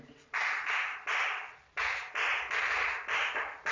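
Chalk writing on a blackboard: a run of about eight short scratchy strokes, each starting sharply and fading, with brief pauses between them.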